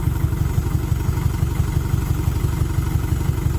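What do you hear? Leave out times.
A light truck's diesel engine idling with an even low throb.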